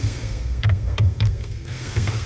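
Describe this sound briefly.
Scattered light clicks and knocks of parts being handled under the dashboard in the driver's footwell, about eight in all and unevenly spaced, over a low steady rumble with a faint hiss.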